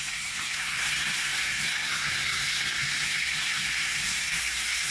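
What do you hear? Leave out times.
Round scad (galunggong) frying in hot oil in a pan: a steady sizzle.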